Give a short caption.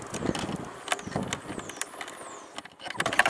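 Metal window regulator and its motor knocking, clattering and scraping against the sheet-metal inner panel of a 2003 Toyota Highlander's front passenger door as it is worked into position, in irregular bursts of sharp knocks and rubbing with short pauses.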